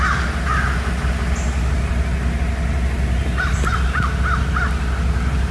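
A bird calling in two quick series of short, repeated, arched notes, one at the start and another about three and a half seconds in, over a steady low hum.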